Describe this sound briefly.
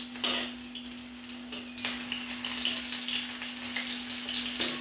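Fish frying in oil in a wok (kadai) on a gas stove.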